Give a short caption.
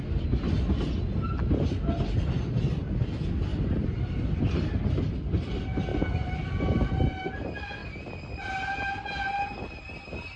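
Intermodal container freight train passing close by.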